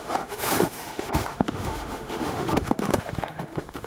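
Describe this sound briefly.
A long cardboard box holding a light stand being opened by hand: irregular scraping and rustling of cardboard and packaging, with many small clicks and knocks.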